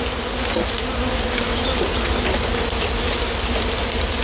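Swarm of honeybees buzzing around an open hive, a steady hum, just after being shaken in from their nucleus box. Two short knocks come in the first second.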